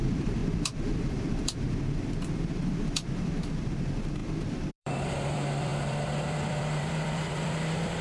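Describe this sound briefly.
Ford Focus RS's turbocharged 2.3-litre four-cylinder running, heard inside the caged cabin along with sharp clicks.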